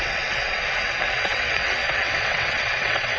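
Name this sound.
static hiss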